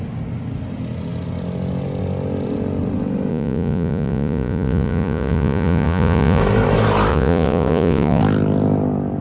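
A group of motorcycles riding past. The engines grow louder as they approach, then drop in pitch as they go by about seven and a half to eight and a half seconds in. The sound cuts off abruptly just before the end.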